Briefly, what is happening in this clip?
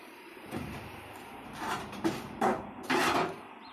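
Heavy round steel lid being handled in a steam locomotive's cab.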